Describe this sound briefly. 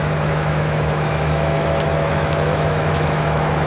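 Steady low hum with a haze of background noise and scattered small clicks.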